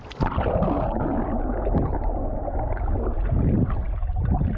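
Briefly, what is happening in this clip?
A camera microphone dipping underwater in a cold-water swimming pool.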